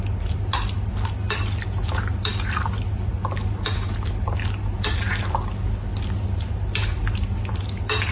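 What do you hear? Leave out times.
Metal spoon clinking and scraping against a glass bowl while stirring a thick, wet herb-and-yogurt marinade into chicken pieces. The clinks come irregularly, with a few sharper knocks.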